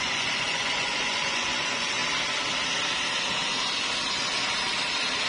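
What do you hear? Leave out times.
A band sawmill's engine running steadily at idle.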